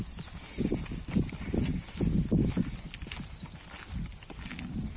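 Irregular soft footfalls on dirt and grass, roughly two a second, as people and animals walk along a farm track.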